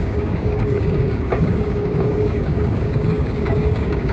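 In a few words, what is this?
machinery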